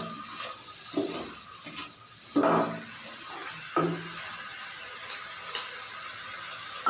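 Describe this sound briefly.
Chopped onions sizzling in hot oil in a pan, with a wooden spatula knocking and scraping against the pan now and then as they are stirred.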